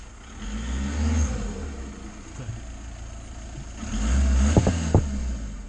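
Road vehicles passing by, two swells of engine and tyre rumble that rise and fade, the first about half a second in and the second, louder one around four seconds in. A single sharp click near the end.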